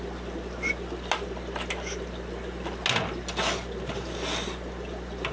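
Light clicks and knocks of clear-plastic aquarium box-filter parts being handled, the sharpest about two and a half seconds in, over a steady low hum.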